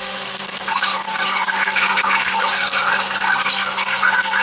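Hand scrubbing and sanding of a car wheel with an abrasive pad, a busy, irregular scratchy rubbing that starts about a second in.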